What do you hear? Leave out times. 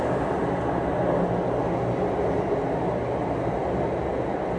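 Inside a Singapore MRT Circle Line train running underground.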